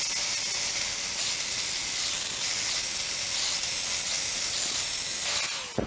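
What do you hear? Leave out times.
Handheld power tool worked at a steel bicycle hub.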